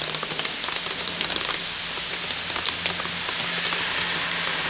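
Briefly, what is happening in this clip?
Steady rain falling on trees and surfaces.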